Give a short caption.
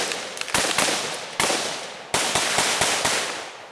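Several rifles firing rapid, overlapping shots in a continuous volley as a squad shoots at targets.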